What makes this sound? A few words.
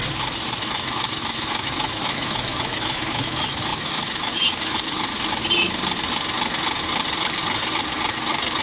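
sanding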